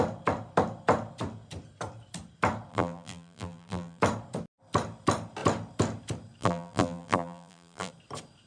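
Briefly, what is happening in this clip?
Wooden pestle pounding chili peppers, garlic and salt in a mortar, grinding them into a sauce paste.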